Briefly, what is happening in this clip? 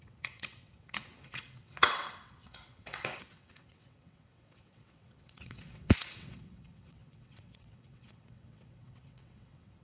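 Crackling and clicking as oil pastels are pulled from a plastic tray and cut into pieces with scissors.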